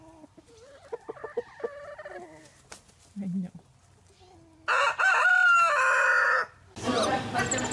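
Chickens clucking softly, then a loud rooster crow lasting under two seconds about four and a half seconds in. Near the end, other sounds begin.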